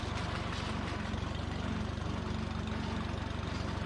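A 1969 Minneapolis-Moline Jet Star 3 Super tractor's engine runs steadily under load, powering a sickle bar mower through the PTO as it cuts grass.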